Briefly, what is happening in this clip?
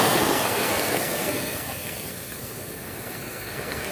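Surf breaking on a beach, waves washing up and drawing back.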